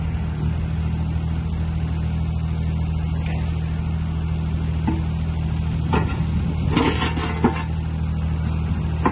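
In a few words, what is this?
excavator engine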